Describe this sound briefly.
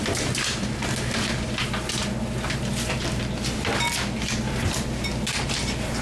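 Irregular clattering, knocks and scrapes of claws and bodies against a hard tile floor and glass, as two tegu lizards struggle while mating.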